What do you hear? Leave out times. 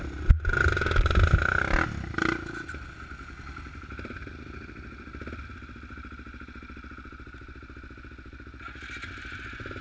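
Single-cylinder four-stroke ATV engine running along a dirt trail.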